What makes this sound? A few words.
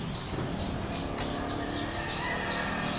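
chirping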